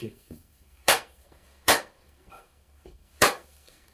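Three sharp claps, the second about a second after the first and the third about a second and a half later, each with a brief ring of room echo.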